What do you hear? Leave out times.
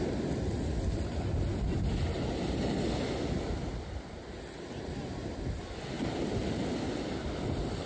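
Wind buffeting the microphone: a noisy low rumble that swells and eases.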